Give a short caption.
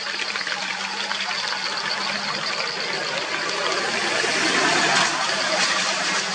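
Steady rain: a dense hiss with many small drop impacts.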